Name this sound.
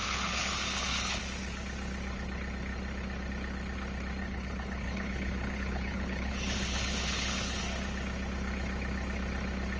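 angle grinder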